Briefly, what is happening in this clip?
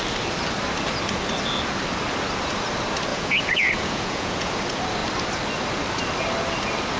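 Birds chirping.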